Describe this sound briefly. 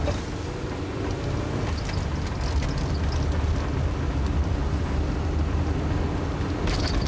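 Steady road and engine rumble of a moving car heard from inside the cabin, with one sharp click late on.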